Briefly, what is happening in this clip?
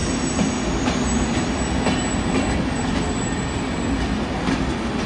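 SBB EW IV passenger coaches of a push-pull train rolling slowly past: a steady rumble of wheels on rail with occasional faint clicks over rail joints, under a steady low hum.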